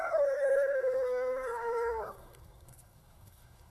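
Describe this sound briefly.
Canine howling, like wolves: three long howls. The first opens with short rising yelps.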